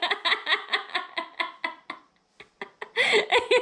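People laughing in quick, rhythmic bursts; the laughter dies away about two seconds in and starts up again near the end.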